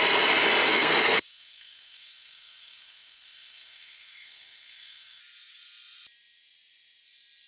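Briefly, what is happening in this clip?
Metal lathe running while a carbide insert turns down a bar of bearing bronze.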